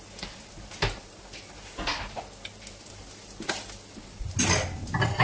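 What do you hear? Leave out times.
Kitchen clatter of cookware and utensils: scattered clinks and knocks of pan, plate and cutlery on a stovetop and counter.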